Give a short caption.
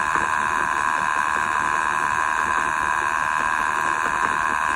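Electric Eel Wheel Nano 2.0 electric spinning wheel's motor and flyer running fast while spinning yarn: a steady, noisy whine of several high tones.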